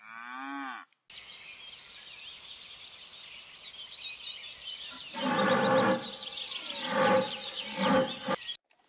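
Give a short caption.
A run of separate animal calls.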